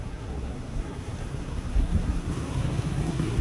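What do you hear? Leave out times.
Roadside traffic of motorcycles and motorcycle tricycles, with wind rumbling on the microphone.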